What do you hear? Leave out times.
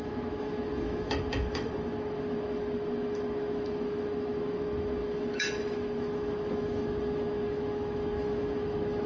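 A steady mid-pitched hum, like a running appliance, with a dozen or so short sharp clicks and knocks scattered through it.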